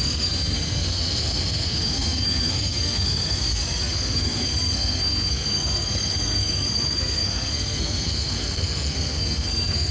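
A steady, high-pitched drone of insects over a constant low rumbling background.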